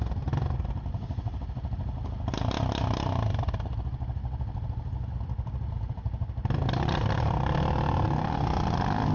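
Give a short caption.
Sport quad bike engines running and revving on the move, with rushing wind on the microphone.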